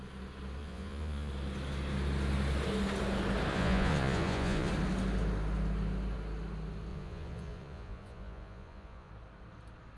田洋村, Minsheng Rd., Baozhong Township - Small village
Traffic sound, Taiwan's famous late singer's hometown(Teng Li-Chun)
1 March 2017, ~13:00